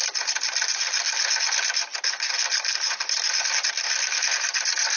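Ratchet spanner clicking rapidly as it undoes a push-bar mounting bolt, with a short break about two seconds in.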